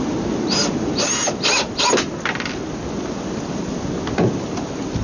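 Cordless drill driving a screw into a wooden rack in several short bursts in the first half, with a single click near the end, over steady wind noise.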